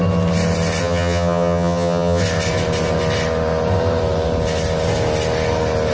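Backpack brush cutter engine running steadily while its blade trims an ixora hedge, with short rustling swishes as the blade cuts through the leaves every second or so.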